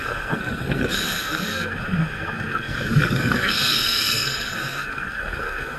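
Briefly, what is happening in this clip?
Scuba regulator breathing heard underwater.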